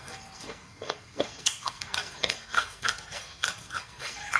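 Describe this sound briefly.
Close-miked chewing of crunchy boiled pork intestine: wet crunches, smacks and mouth clicks coming one after another.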